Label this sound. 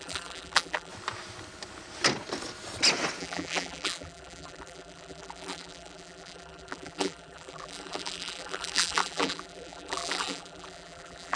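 car door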